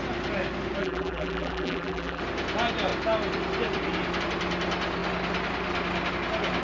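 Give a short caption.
Truck engine running to drive the hydraulics of its loader crane during unloading.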